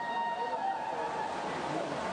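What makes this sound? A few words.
cheering spectators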